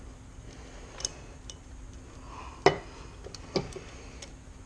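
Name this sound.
engine parts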